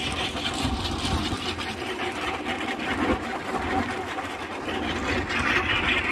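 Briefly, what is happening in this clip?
Massey Ferguson 9500 Smart tractor engine running under load as it drives a chain trencher cutting a pipeline trench, with a fast, steady clatter from the digging chain and soil.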